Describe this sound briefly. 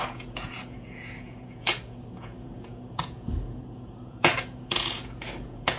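Scattered sharp clicks and brief rubbing from a magnetic charging cable and its small metal connector tip being handled on a wooden desk.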